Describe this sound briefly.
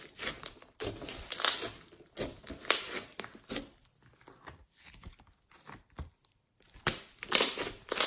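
Glossy slime being kneaded, stretched and pressed by hand: a stream of irregular wet crackles, squelches and pops, coming in bursts with a few short pauses.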